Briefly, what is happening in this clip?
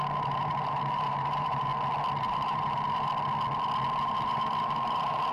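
Car driving steadily at cruising speed, heard from inside: constant engine and road noise with a steady high hum over the low engine note.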